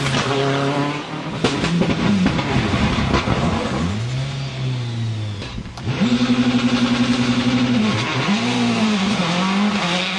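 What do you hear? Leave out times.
Citroën C4 WRC rally car's turbocharged four-cylinder engine revving hard as the car passes at speed, its pitch climbing and dropping again and again through the gear changes. The sound changes abruptly a few times where separate passes are cut together.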